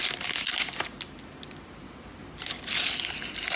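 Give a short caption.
Plastic snack wrapper crinkling and tearing as a chocolate wafer bar is unwrapped by hand, in several bursts of crackly rustling with short pauses between.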